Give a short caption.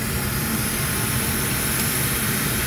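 Hot air rework station blowing a steady hiss of air over a circuit board.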